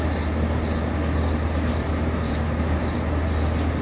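A cricket chirping in an even rhythm, about two chirps a second, over a low steady hum.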